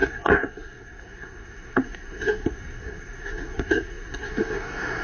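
Light clicks and taps of a metal bolt being worked into a hole in a wooden workbench top by hand, the sharpest click about half a second in.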